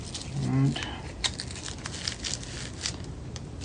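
Hook-and-loop (Velcro) backing of bronze abrasive pads crackling as the pads are pressed and fitted onto a brush's fins: an irregular scatter of short, sharp crackles and small rips.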